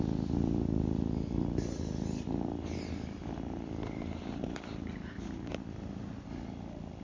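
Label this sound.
cat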